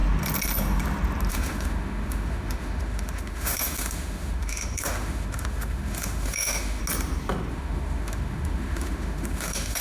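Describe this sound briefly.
Coins clinking against one another and against a small glass bowl as a sun conure picks through them with its beak.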